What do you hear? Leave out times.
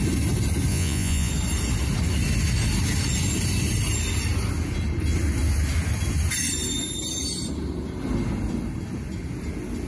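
Freight cars of a slow Portland and Western train rolling past, their wheels making a steady low rumble on the rails.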